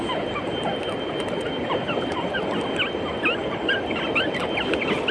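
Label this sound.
river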